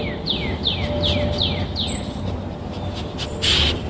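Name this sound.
bird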